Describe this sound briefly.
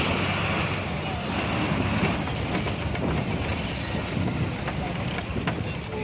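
Steady engine and road noise of an MSRTC Ashok Leyland ordinary bus under way, heard from a seat by an open window.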